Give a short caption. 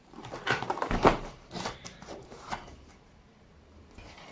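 Cardboard box being handled on a wooden table: short bouts of scraping and rustling as scissors pry at the box's end flap.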